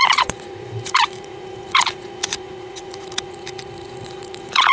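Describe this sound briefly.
Small screws squeaking as a screwdriver drives them through a metal laptop drive caddy into a 2.5-inch SSD.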